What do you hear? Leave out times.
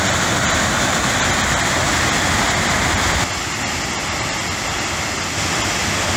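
Todoroki Falls' water rushing and splashing into its rock pool, a steady loud rush of falling water.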